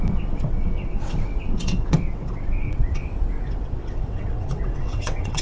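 Small clicks and metallic ticks from a headlight's wire bulb-retaining spring clip being unhooked and the halogen bulb being worked out of its socket by hand, a few around one and a half seconds in and more near the end.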